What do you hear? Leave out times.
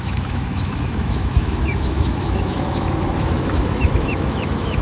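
Ducklings peeping.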